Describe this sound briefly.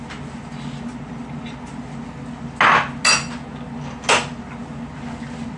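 A metal spoon knocking against a ceramic bowl: a few faint clicks.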